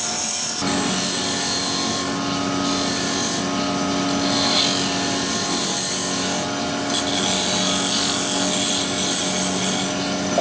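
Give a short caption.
Wood lathe running with a steady hum while sandpaper is held against the spinning wooden blank.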